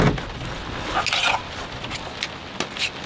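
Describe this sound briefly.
Heavy rain falling on a pickup truck's canopy, heard from inside.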